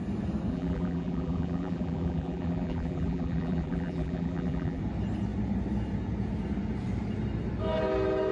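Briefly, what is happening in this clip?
NJ Transit multilevel commuter coaches rolling past, a steady rumble of wheels on rail.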